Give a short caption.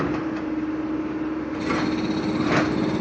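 Caterpillar 416C backhoe loader's diesel engine running steadily while the backhoe digs, with a higher whine from the hydraulics under load in two long stretches. Several sharp knocks of the bucket striking and lifting broken concrete slabs.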